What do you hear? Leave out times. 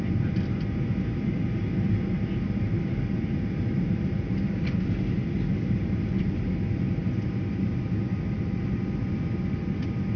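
Steady cabin noise inside a jet airliner descending to land: a low, even roar of the engines and airflow, with faint steady whining tones above it.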